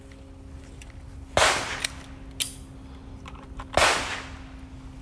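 Two pistol shots, about two and a half seconds apart, each a loud sharp crack with a short echo, and a fainter sharp crack between them.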